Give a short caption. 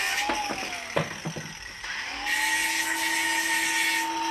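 Cordless angle grinder running with a steady whine, its disc grinding CPVC pipe stub-outs in two spells of harsh hissing contact, with a few clicks in between.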